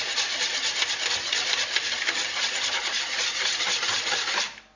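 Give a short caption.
Wire balloon whisk beating eggs in a plastic mixing bowl: a fast, steady run of scraping, clicking strokes against the bowl.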